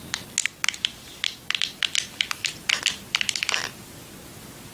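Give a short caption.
Sharp clicks and scratchy taps from a small plastic MP3 player being handled.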